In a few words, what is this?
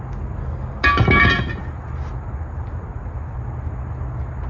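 hammer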